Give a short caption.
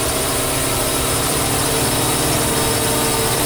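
Steady whine of a small drone's electric motors and propellers, with a high hiss, holding at the same pitch throughout.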